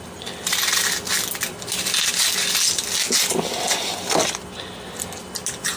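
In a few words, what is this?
onion skin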